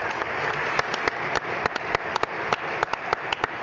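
Audience applauding. From about a second in, sharp, close claps from a few clappers stand out above the steady applause.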